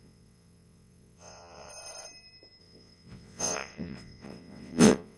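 An old desk telephone's bell rings once for about a second, a second in. The handset then clatters up and a man makes two loud, short vocal noises into the mouthpiece near the end, a childish prank noise into the phone.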